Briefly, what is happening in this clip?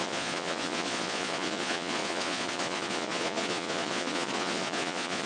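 Heavy rain falling steadily, a continuous hiss with small drop ticks scattered through it.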